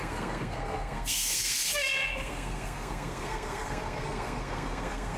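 Fire department ladder truck's engine running loudly as it pulls past, with a sharp hiss of air a little over a second in, cut off by a short high tone.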